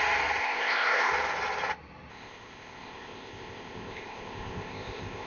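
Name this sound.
wood lathe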